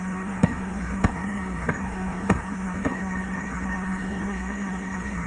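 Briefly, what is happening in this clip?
Electric centrifugal juicer motor running steadily at high speed while juicing cucumber.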